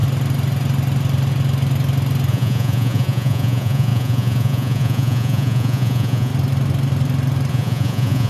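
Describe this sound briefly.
Diesel engine of a Caterpillar high-reach demolition excavator running steadily under load as its long boom works.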